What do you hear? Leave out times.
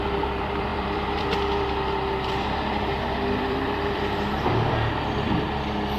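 Komatsu PC200 LC long-arm excavator's diesel engine running steadily under load as its hydraulics lift the long boom and bucket.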